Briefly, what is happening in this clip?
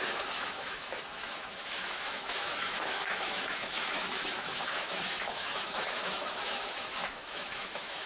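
Rustling of a British Army Gore-Tex bivvy bag's fabric as someone shifts inside it and cinches the hood shut with its paracord drawstring and toggle, coming in irregular swells.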